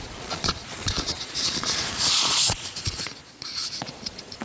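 Rustling and shuffling with a few sharp knocks and taps from people getting up and moving about, including footsteps on a hard floor; the loudest is a burst of rustling with a knock about two and a half seconds in.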